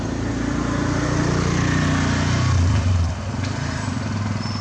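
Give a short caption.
Outdoor ambience with a motor vehicle passing.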